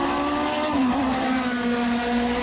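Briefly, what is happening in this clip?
Formula racing car engine accelerating hard.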